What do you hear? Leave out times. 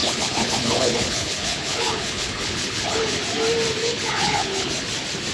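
A steady, scratchy rubbing noise.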